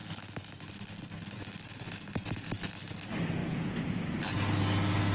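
Stick (arc) welding with a coated electrode on a steel frame: the arc crackles and spits with sharp pops for about three seconds, then breaks off. A steady low hum carries on after it.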